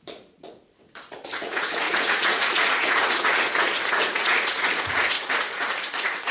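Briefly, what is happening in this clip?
Audience applauding: a couple of scattered claps.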